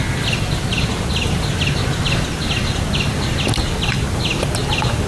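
A bird calling with short, high chirps repeated evenly about twice a second, over a steady low rumble with a couple of faint clicks.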